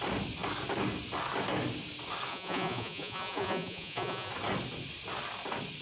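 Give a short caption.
Irregular metal clicks, clinks and knocks as a hood hinge and its hardware are handled and fitted at the cowl of a 1970 Plymouth AAR 'Cuda body, over a steady hiss.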